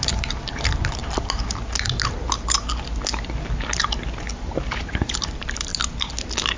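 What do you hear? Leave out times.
Close-miked chewing of sour gummy worm candy.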